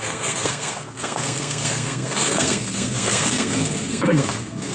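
Plastic bubble wrap crinkling and rustling as it is pulled apart by hand. A short, loud sound slides downward in pitch near the end.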